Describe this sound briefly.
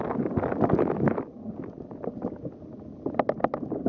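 Mountain bike rattling and knocking over a bumpy trail, with wind on the microphone.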